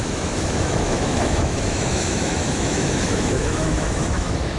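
Strong wind buffeting the microphone over heavy surf breaking on the rocks, a loud steady rush.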